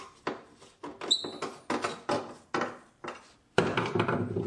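Irregular clicks and knocks of metal hardware being handled as a cut-down screw is set to lock down one end of an aluminium S-track anchor rail, with a brief squeak about a second in and a longer scraping rustle near the end.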